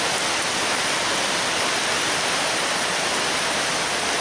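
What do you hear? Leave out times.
Heavy rain pouring down steadily in a dense, loud hiss.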